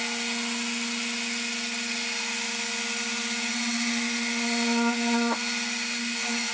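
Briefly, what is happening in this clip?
Electric car polisher with a foam pad running steadily at speed 4 on car paint.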